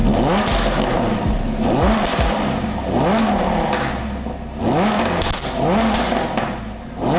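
Lamborghini Huracan's V10 engine being revved in repeated quick blips from behind its exhaust tips, each a fast rise and fall in pitch, roughly one a second.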